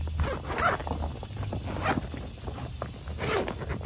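Stiff waterproof fabric of a rooftop cargo carrier bag rustling and crinkling as it is unfolded and pulled open, in three rasping bursts about a second or so apart.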